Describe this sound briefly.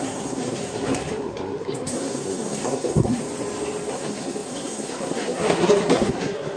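Cabin noise of a LiAZ-6274 battery-electric bus on the move: the steady whine of its electric drive over road and tyre noise and body rattles.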